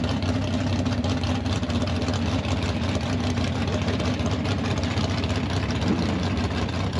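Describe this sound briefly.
Engine idling steadily under a constant din of background noise, with no revving up or launch.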